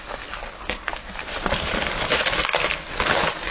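Plastic film crinkling and crackling as it is peeled away from a frozen layered dessert during unmoulding, with irregular sharp crackles.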